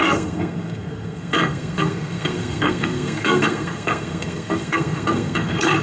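A wooden spatula stirring and turning leafy greens in a metal kadhai, with short knocks and scrapes against the pan at irregular intervals, about one or two a second, over a faint sizzle of the greens frying.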